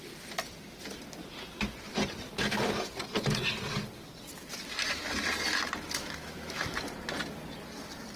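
Scattered rustles and light knocks from handling at a pigeon's nest: straw bedding being disturbed, wooden boards being moved, and the brooding pigeon being touched on its eggs.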